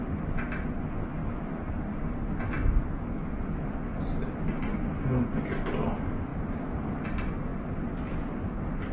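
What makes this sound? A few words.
keypad buttons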